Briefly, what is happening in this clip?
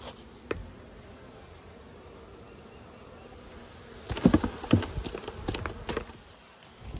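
Honeybees buzzing in a steady hum around an open hive.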